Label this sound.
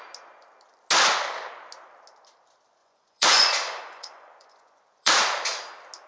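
pistol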